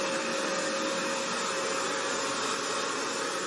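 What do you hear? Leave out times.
Hoover FloorMate Edge wet floor cleaner running steadily, its motor giving an even whine with a constant tone as it scrubs a tile floor.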